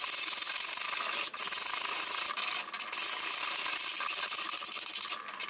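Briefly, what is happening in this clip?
Wood rasp and round file scraping a hardwood plane handle held in a vise.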